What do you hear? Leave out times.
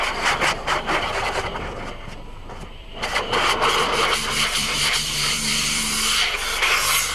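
Automatic car wash heard from inside the car: water spraying and wash brushes rubbing and slapping over the windshield and body.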